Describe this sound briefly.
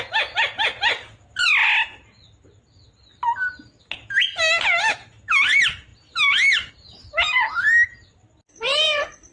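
Rose-ringed parakeet calling in a string of sharp, pitched chirps and squawks, including a quick run of about six notes.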